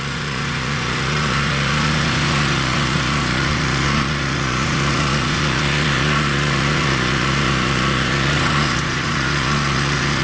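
Pressure washer running steadily, a low even hum under the loud hiss of its high-pressure jet spraying the cart's dump bed and wooden side boards. The hiss swells over the first couple of seconds.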